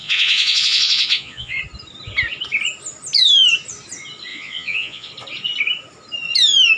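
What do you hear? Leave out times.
Kapas tembak, a bulbul, calling over and over: quick falling whistles and chattering notes.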